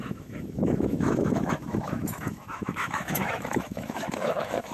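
Two dogs fighting, their rapid, rough vocal noises loudest about a second in and more broken up after.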